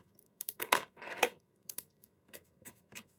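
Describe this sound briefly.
Ballpoint and gel pens (Pentel Calme, Uni and Pilot Juice) scratching across paper as lines of writing samples are written out. Several sharp clicks cut in as the retractable pens are handled.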